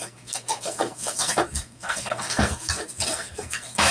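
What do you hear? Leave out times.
Plastic shrink wrap being torn and crinkled off a sealed trading-card hobby box: irregular crackles and rustles with a few sharper snaps.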